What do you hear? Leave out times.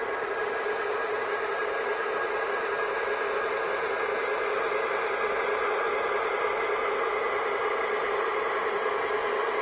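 O-scale model of an Electroputere OSE A-558 diesel locomotive running: a steady hum of several tones with little bass.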